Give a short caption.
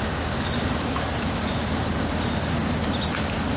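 Crickets trilling in a steady, continuous high-pitched chorus, with scattered faint short chirps.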